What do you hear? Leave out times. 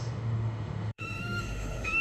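Deer fawn bleating.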